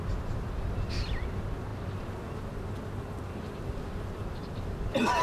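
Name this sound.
cough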